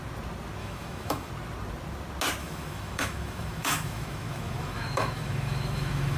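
Five sharp clicks at uneven intervals from the thin frame of a Samsung 43K5500AK LED TV being pressed by hand along its edge, the frame's clips snapping into place. A steady low hum comes in about four and a half seconds in.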